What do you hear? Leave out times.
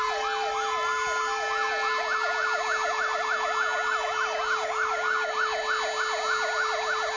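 Several sirens sounding together at a fire station.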